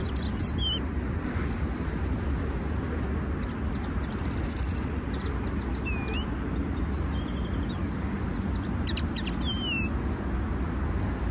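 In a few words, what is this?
songbird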